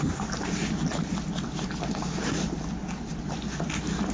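Two Welsh corgis eating melon from a plate: faint chewing and licking with small scattered clicks, one a little louder about two and a half seconds in.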